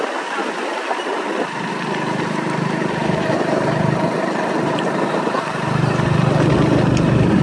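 Motorcycle engine running while riding along a road, with a steady rushing noise of wind and road. The rush and rumble grow louder about five and a half seconds in, then the low rumble drops away sharply at the very end.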